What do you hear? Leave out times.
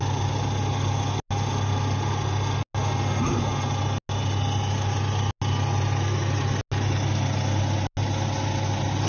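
A vertical hydraulic hay baler's power unit runs steadily, its electric motor and hydraulic pump giving a constant low hum.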